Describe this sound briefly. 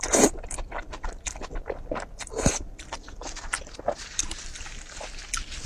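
A person eating spicy wide flat noodles close to the microphone: wet chewing and smacking throughout.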